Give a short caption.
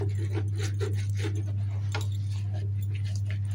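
Silicone pastry brush dabbing and spreading sauce over sheets of yufka pastry: faint, irregular soft strokes and light ticks, over a steady low hum.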